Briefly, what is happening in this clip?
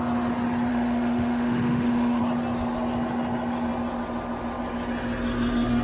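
Residential AC condenser unit running.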